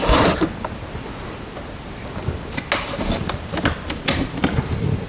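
Scattered sharp clicks and knocks of hands working wiring and plastic parts inside a car dashboard's radio slot, with a rustle of cables at the start. The sound cuts off abruptly near the end.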